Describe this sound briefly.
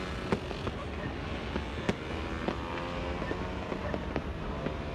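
Many fireworks and firecrackers going off across the city, sharp bangs in quick, irregular succession over a constant crackling background.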